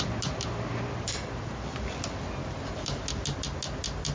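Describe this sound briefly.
Long acrylic fingernails tapping against a metal window grille.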